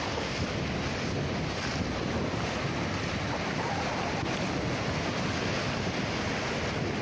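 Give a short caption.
Ocean surf breaking and washing up the sand as a steady rushing noise, with wind buffeting the microphone.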